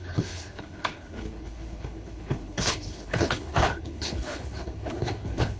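Scattered sharp clicks and knocks, about eight, as the bottom cover of an HP Envy x360 laptop is pulled and pried at along its edge, with a low steady hum underneath. The cover is held tight and is hard to free.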